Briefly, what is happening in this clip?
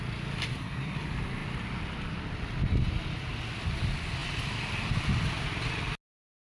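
Road traffic: cars and trucks passing on a busy road. Several louder swells of low rumble and wind buffeting the microphone come and go.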